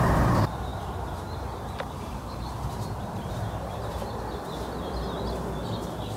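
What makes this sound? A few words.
ambience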